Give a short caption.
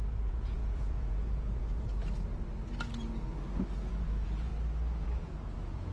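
Sixth-generation Ford Bronco crawling along a dirt trail.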